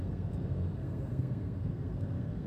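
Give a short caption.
Steady in-cabin rumble of a Nissan March 1.2 hatchback on the move, mostly engine and tyre noise, with a few short knocks along the way.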